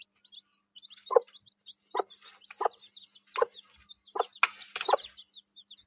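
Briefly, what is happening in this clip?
Aseel mother hen clucking in short, scattered clucks among her newly hatched chicks, which peep in thin high notes.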